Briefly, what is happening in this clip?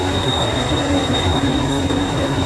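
Diesel engine of the preserved Hastings diesel-electric multiple unit 1001 idling while it stands at a platform. A steady low throb runs under a constant hum and a thin high whine.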